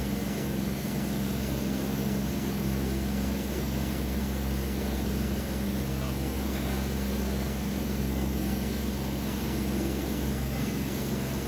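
Boat engine droning steadily underway, a deep even hum, with water rushing past the hull.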